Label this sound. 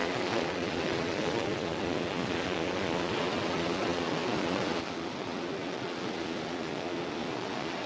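ocean waves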